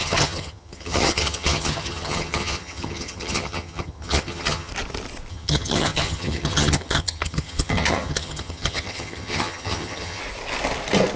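Black plastic courier mailer bag crinkling and rustling as it is cut open with scissors and pulled apart, in irregular crackles that are loudest about six seconds in.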